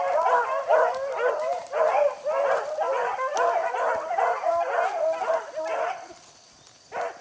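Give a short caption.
A pack of beagles baying, several voices overlapping, as they run a rabbit on its trail.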